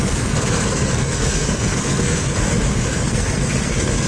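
The DC-7B's number three Wright R-3350 Turbo-Compound radial engine, running steadily just after catching on start-up, with a loud, low, even rumble.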